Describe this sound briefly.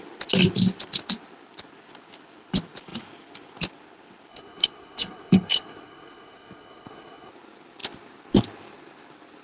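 Irregular light clicks and taps from handling a phone, pen and textbook page.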